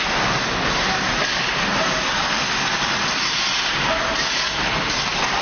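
Steady hiss of ice hockey play in a rink, with skates scraping the ice. There are a couple of faint, short distant calls from players.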